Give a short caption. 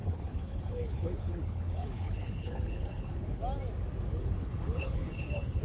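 Street traffic of buses and cars idling and moving close by, a steady low engine rumble, with passers-by's voices in snatches over it.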